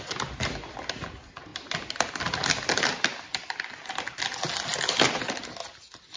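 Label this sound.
plastic bag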